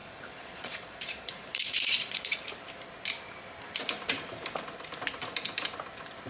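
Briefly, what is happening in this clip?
Irregular clicks and rustles of a pack of 18650 battery cells and their wires being handled and pushed into a plastic lamp housing.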